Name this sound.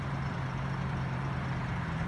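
coach engine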